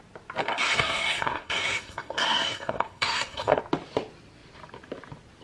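Chopped green onions being scraped off a cutting board and dropped into a plastic food container: three or so rustling, scraping bursts with a few light clicks of the plastic tub.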